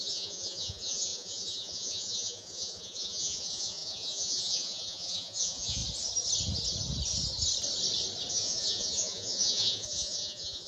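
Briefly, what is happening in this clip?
A dense, continuous chorus of many small birds chirping.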